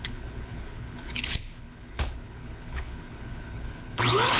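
A few light clicks, then about four seconds in an Adam's Mini Air Cannon handheld forced-air car dryer is switched on: its 1200-watt blower motor spins up with a rising whine into a steady rush of air.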